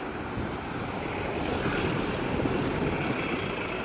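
City street traffic: a vehicle passing close by, its noise swelling to a peak around the middle and easing off toward the end.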